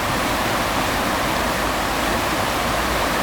Schwäbisch Gmünd, Deutschland - Rems
The river "Rems" at noon on a rainy spring day.